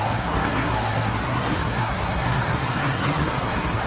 20211010 RiuBesòsCarrerVilella Traffic Birds Noisy Complex
Urban Ambience Recording at Besòs River by Ronda Litoral, at the Vilella Street crossing, Barcelona, October 2021. Using a Zoom H-1 Recorder.
Traffic, Complex, Birds, Noisy